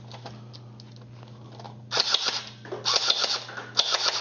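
Glock-style electric gel blaster pistol firing on full auto: three short bursts of rapid clicking, starting about two seconds in, over a steady low hum.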